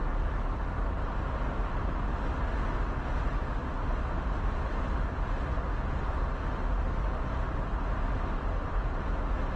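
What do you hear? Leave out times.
A car cruising at freeway speed: steady tyre and road noise over a deep, low hum.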